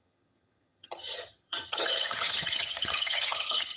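Hot mustard oil sizzling in an aluminium kadai, starting suddenly about one and a half seconds in, with a metal spoon scraping and clinking against the pan as the oil is spread around it.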